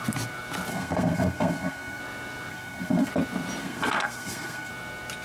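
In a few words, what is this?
gearbox handling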